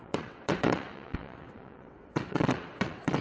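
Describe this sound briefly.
Daytime fireworks.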